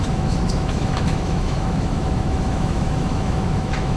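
Steady low rumble of room background noise with a faint steady hum tone, and a few light rustles of paper sheets being handled in the first second or so.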